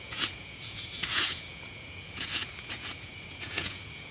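Fingers scraping and digging through loose soil and leaf litter in a few short, irregular scrapes, with a faint steady high insect drone behind.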